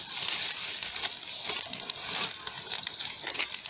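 Small wood campfire of sticks crackling: a steady hiss with many quick, irregular pops.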